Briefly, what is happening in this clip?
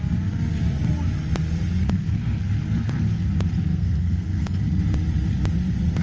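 Turbocharged diesel engine of a Thai long-tail boat running, heard from aboard.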